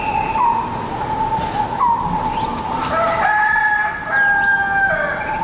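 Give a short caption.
Rooster crowing several times among wild bird calls, over a steady high-pitched drone.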